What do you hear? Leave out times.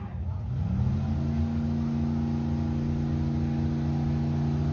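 Drag-racing cars' engines revving and running loud, mostly at held pitches.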